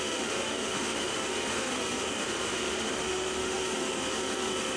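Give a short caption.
Vax OnePWR cordless carpet cleaner switched on.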